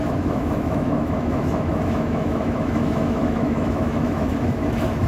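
City bus engine and drivetrain running while the bus drives, with road rumble, heard from inside the passenger cabin as a steady low hum.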